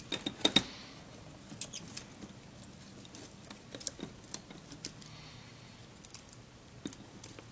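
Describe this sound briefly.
Small plastic clicks, snaps and scratching from hands prying and working the toy quadcopter's plastic board carrier loose.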